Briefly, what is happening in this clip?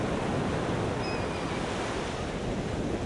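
Ocean surf.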